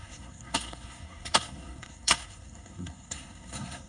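A hoe chopping into dry soil: four sharp strikes about three-quarters of a second apart, then a few softer knocks and scrapes of earth near the end.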